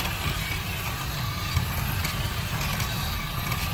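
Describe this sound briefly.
Kutan cordless mini hedge trimmer running steadily, its reciprocating blade cutting through hedge leaves and twigs.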